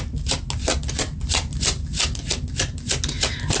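A tarot deck being shuffled by hand: a steady run of short card strokes, about three or four a second.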